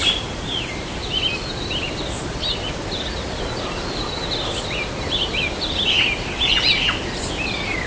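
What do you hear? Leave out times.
Dawn chorus of small songbirds: overlapping quick chirps and whistled notes.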